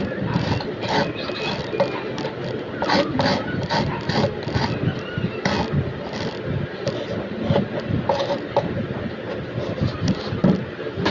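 Miniature kitchen knife chopping tomato on a small wooden cutting board: the blade taps the board again and again at an irregular pace.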